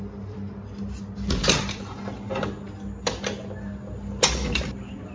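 Wooden window being unfastened and pushed open: a series of sharp clicks and knocks from its fittings and frame, the loudest a little before the end.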